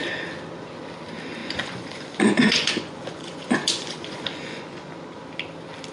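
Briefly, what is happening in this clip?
Kitchen shears snipping through crab leg shell.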